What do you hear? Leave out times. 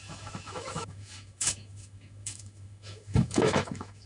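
Tabletop handling sounds while assembling a cake: a few light clicks.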